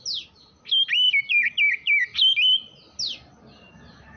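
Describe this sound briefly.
Oriental magpie-robin singing.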